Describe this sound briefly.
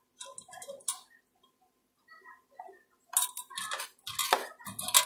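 Small clicks and taps of laptop parts being handled and seated in an open laptop chassis.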